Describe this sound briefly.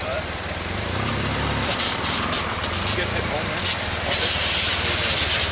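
Polaris RZR side-by-side engine running and revving in two spells as the vehicle crawls over slickrock, with bursts of hissy noise in between.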